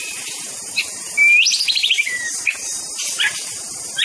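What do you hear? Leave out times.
White-rumped shama singing loud spells of varied whistled phrases, the notes sweeping up and down.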